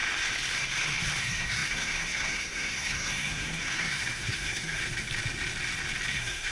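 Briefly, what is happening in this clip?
Skis sliding and scraping over packed snow on a downhill run: a steady hiss that swells and eases, over a low rumble of wind on the microphone.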